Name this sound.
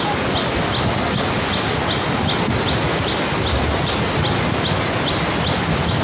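animal call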